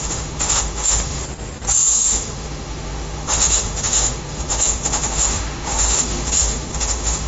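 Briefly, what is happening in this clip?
Sharpie felt-tip marker writing on a paper legal pad.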